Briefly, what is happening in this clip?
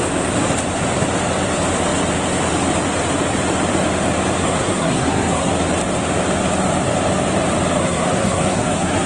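World WOD102PLUS rice combine harvester running under load while cutting and threshing rice: a loud, steady mechanical drone of its diesel engine and threshing machinery, without let-up.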